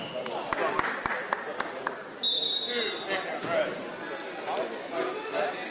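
Referee's whistle gives a loud, steady blast of about a second, the signal that stops the wrestling bout at the pin. A few sharp slaps or claps follow. About two and a half seconds in comes a second, higher-pitched whistle blast of about a second, over gym chatter.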